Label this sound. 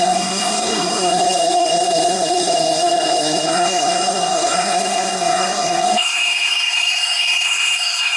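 router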